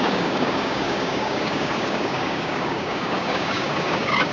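Steady mechanical din of a mobile truck crane at work, its engine running as it lifts steel pipes on a truck trailer.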